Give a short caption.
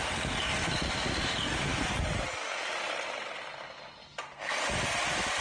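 Reciprocating saw with a high-carbon-steel (HCS) blade cutting through a board with nails in it, running steadily.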